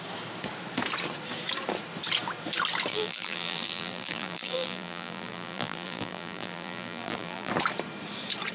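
Small splashes and drips of water as a toddler's hands pat and dabble in a shallow paddling pool: scattered short splats at irregular intervals, with quiet gaps between.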